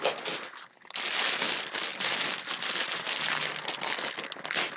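Thin plastic packaging bags crinkling and rustling as they are handled and pulled out of a cardboard box. A few short rustles come first, then a continuous rustle from about a second in, with one sharper crackle near the end.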